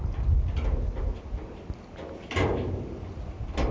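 Metal gate and its lock being worked by someone struggling to open it: rattling, with sharp knocks about two and a half seconds in and near the end.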